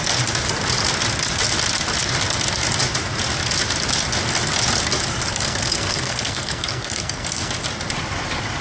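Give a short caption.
Hailstorm: heavy rain and hail pelting down, with many sharp ticks of hailstones striking.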